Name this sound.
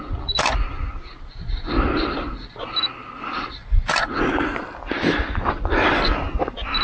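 clicks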